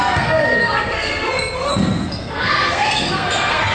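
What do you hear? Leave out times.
A basketball bouncing on a hardwood gym floor, heard as several scattered thuds, under continual crowd voices and shouting in a large echoing gym.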